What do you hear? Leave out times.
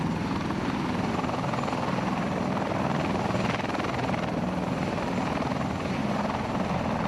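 CH-53 heavy-lift helicopter running on the ground with its rotors turning, a steady dense noise.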